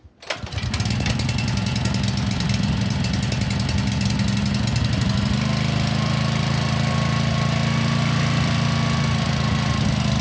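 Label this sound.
water pump engine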